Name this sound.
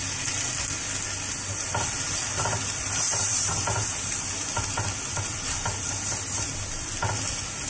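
frying food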